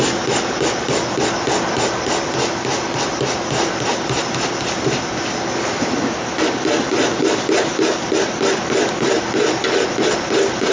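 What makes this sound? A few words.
pencil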